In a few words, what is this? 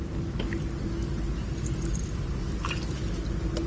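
rooster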